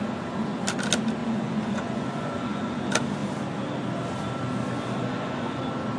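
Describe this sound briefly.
Rheem 5-ton air-conditioner condensing unit running: a steady hum from the compressor and condenser fan.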